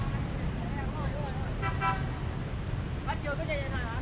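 Steady city traffic rumble, with a vehicle horn giving two short toots about two seconds in.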